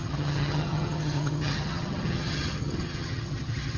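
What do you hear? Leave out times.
Gas torch hissing as it heats a rusted scooter frame.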